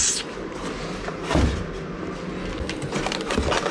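Cardboard box and white foam packing insert being handled as the box is opened: scraping and rustling, with a loud scrape right at the start, a knock about one and a half seconds in, then softer rustling and small clicks.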